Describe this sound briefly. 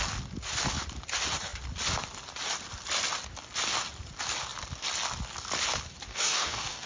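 Footsteps on dry leaf litter: a person walking at a steady pace, each step a short rustle of leaves.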